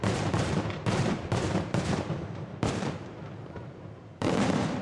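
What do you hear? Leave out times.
Daytime fireworks.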